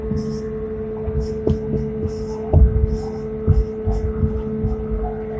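Marker pen squeaking and scratching on a whiteboard in short strokes as characters are written, with a few light taps of the pen on the board, over a steady electrical hum.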